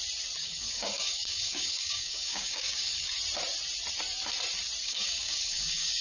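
Chopped onions sizzling as they go into hot oil in a steel kadai, with a steel ladle scraping and clicking against the steel plate and pan and one sharp clack about four and a half seconds in. The sizzle grows louder near the end as the onions are stirred into the oil.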